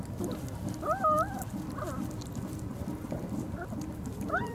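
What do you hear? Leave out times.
White puppies whimpering: short, high, wavering whines come a handful of times.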